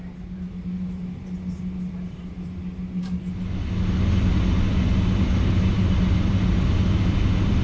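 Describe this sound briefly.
Steady hum inside the cabin of a Boeing 777-200ER.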